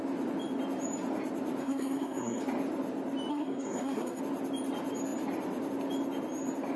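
Graphite pencil scratching across paper in repeated shading strokes, over a steady low hum, with faint short high-pitched chirps scattered throughout.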